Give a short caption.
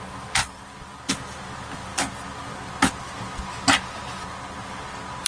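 Hand stitching a leather leash.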